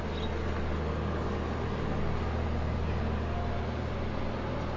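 Steady low engine hum under a haze of outdoor street noise.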